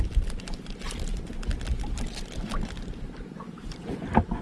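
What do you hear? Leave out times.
Water lapping and slapping against the hull of a small outrigger boat over a low wind rumble.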